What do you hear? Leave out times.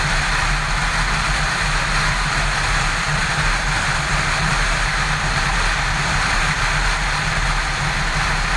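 Yamaha FZ6 motorcycle's inline-four engine running steadily at highway cruising speed, mixed with a constant rush of wind and road noise.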